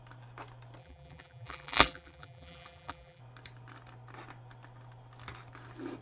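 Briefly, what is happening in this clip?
Plastic case halves of a Dish Network 21.0 IR/UHF Pro remote being pried apart: irregular sharp snaps of the snap-fit clips releasing, with lighter clicks and rattles of handling in between. A handful of the snaps are much louder than the rest.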